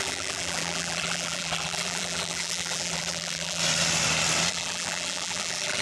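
Mega mud truck's engine running at low, steady speed as the truck rolls along, its pitch rising slightly about four and a half seconds in, under constant loud background noise.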